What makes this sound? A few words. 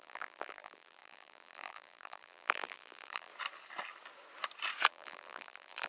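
footsteps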